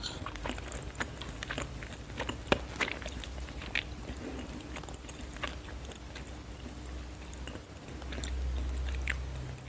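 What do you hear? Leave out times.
A person chewing mouthfuls of mie goreng close to the microphone, with repeated crisp crunching bites.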